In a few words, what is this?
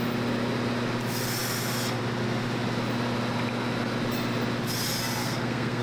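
breathing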